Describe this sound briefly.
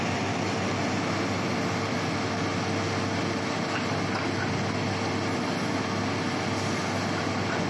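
Heavy diesel engines of a dump truck and a Komatsu 350 hydraulic excavator running at an earthworks, a steady loud drone with a constant hum.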